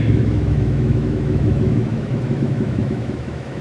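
Motor vehicle engine running with a low rumble, fading away over the few seconds.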